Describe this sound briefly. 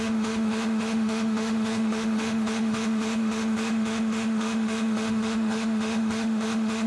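1995 Geo Metro's 1.3-litre four-cylinder engine held flat out at a steady, very high rev with no letup, being deliberately run to destruction.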